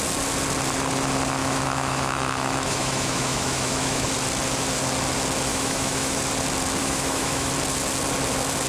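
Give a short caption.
Radio-controlled model airplane's motor and propeller running steadily in flight, heard close from the wing with wind rushing past.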